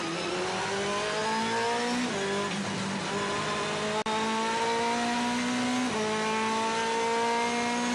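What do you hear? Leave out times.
Ferrari 430 GT2's V8 racing engine at full load, heard from inside the cockpit.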